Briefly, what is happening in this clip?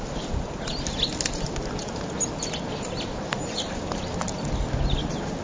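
Squirrel gnawing nuts: faint, scattered crunching clicks.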